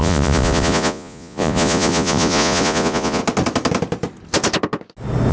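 Deck-mounted heavy machine gun firing in three rapid bursts of evenly spaced shots: one of about a second, a longer one of about two and a half seconds, and a short last one.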